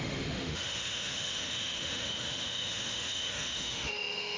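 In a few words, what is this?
jet engine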